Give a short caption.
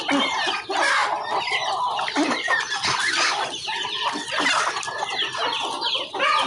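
A flock of chickens clucking and squawking without pause as they crowd in to feed.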